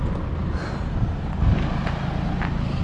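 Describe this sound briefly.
Low rumble of handling and wind noise on a handheld camera carried while walking, with a few light clicks or taps.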